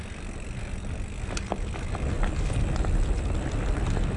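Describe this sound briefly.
Mountain bike riding fast down a dirt forest singletrack, heard from a camera on the rider: a steady low rumble of tyres on the trail and wind on the microphone, broken by scattered sharp knocks and rattles from the bike over bumps.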